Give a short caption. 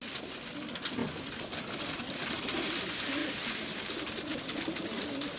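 Racing pigeons cooing in a dense chorus inside the crates of a pigeon transport truck, over a constant bright hiss; the enclosed space makes it sound close and boxy.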